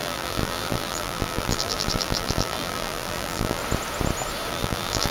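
Small birds chirping: short, high chirps in quick runs, a cluster about one and a half seconds in and another near the end, over scattered soft low bumps.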